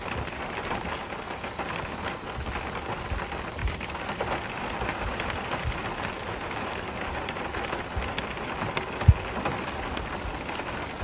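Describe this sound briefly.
Steady rain, an even hiss of falling drops.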